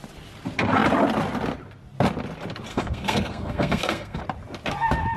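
Knocks and clatter of a plastic pet carrier being handled on concrete, after a rustling scuffle about half a second in. A brief steady high tone sounds near the end.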